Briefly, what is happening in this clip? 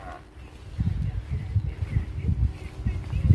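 Young Jersey and Jersey-Holstein cross heifer calves mooing.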